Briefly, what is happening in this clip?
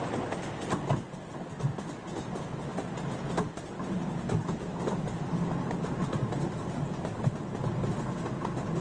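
7¼-inch gauge miniature steam train running, heard from an open passenger car: a steady rumble of wheels on track with frequent clicks as they pass over rail joints.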